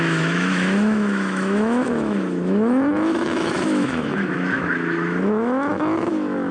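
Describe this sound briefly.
Mercedes saloon rally car drifting, its engine revving up and down over and over with the tyres squealing and skidding.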